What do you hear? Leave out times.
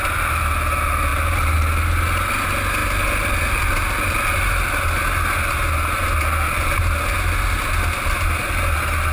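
Motorcycle engine running steadily as the bike rides a rough gravel and rock track, with a constant low rumble and a few sharp knocks from the bumps.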